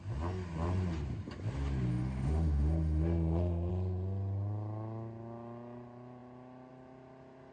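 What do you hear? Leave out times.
Rally-styled VW Polo's engine accelerating hard as the car pulls out and drives off.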